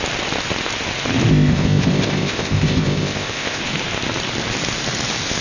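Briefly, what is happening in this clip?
Heavy monsoon rain falling steadily on a flooded street, a dense even hiss.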